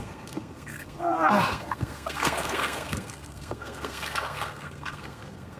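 Water splashing and sloshing at the side of the boat as a released muskie is let go and kicks away, the splash strongest about two to three seconds in.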